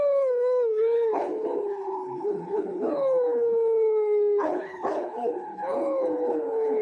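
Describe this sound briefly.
Dog howling.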